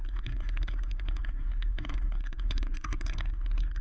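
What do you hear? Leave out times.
Mountain bike ridden over gravel and dirt singletrack, heard from a camera riding on the bike. There is a heavy, steady low rumble, with constant rattling clicks from the tyres on loose stones and from the bike's parts.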